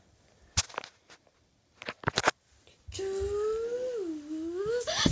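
A person hums one long note through the mouth, dipping in pitch and rising again, after a few knocks from toys being handled. A loud rustle comes near the end.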